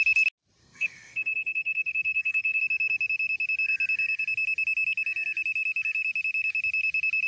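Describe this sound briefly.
ANENG SZ08 multimeter's non-contact voltage (NCV) buzzer sounding a steady high beep as the meter is swept along a live cable.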